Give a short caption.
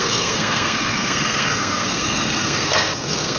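Aerosol can of cavity wax spraying through a long extension wand: a faint, steady hiss.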